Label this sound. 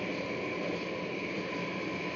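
forging hammer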